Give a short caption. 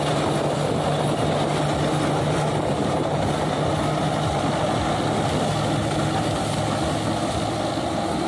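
Mahindra Arjun 555 DI tractor running steadily under load while driving a straw reaper (tudi machine) that cuts and chops wheat stubble into straw. The sound is a steady, loud mechanical din over a constant low engine hum.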